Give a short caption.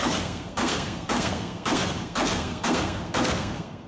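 AR-15 rifle shots echoing in an indoor range.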